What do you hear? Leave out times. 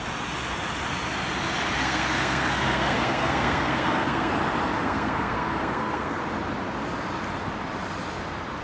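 Steady road traffic on a wide multi-lane city road, cars and trucks driving past.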